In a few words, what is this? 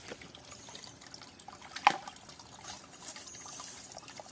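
stream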